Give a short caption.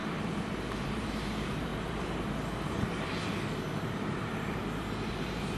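Steady jet aircraft engine noise: an unbroken low rumble with a hiss over it.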